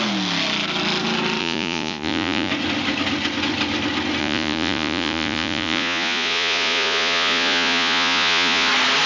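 Mud-racing vehicle engines: one engine's revs drop away, then after a sudden break about two seconds in another engine runs steadily, revs up about six seconds in and holds at high revs.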